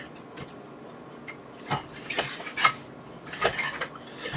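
Scattered small clicks and taps of hand tools and parts being handled on a workbench, with a few sharper clicks in the middle.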